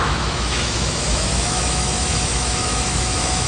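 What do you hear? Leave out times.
Steady hiss of background noise with a low hum beneath it.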